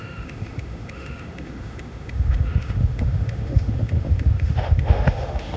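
Handling noise from a phone microphone as the camera is lifted and moved: a low, irregular rumble with soft knocks, starting about two seconds in. Faint short high tones sound now and then, including near the end.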